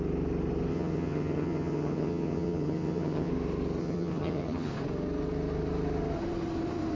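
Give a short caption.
Go-kart engine heard from the driver's seat as the kart pulls away and laps a wet track, its pitch rising and falling as the throttle opens and closes. There are brief drops in engine note a few times, where the throttle is lifted for corners.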